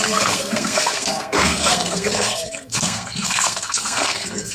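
Raw chicken being mixed by hand with chilli powder, turmeric, salt and ginger-garlic paste: a wet sloshing that sounds like running water although no water is in it, with short breaks about one and a half and three seconds in.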